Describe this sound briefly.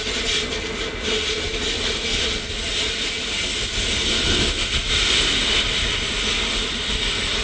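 Qube 1100 class diesel locomotive passing close by as a light engine.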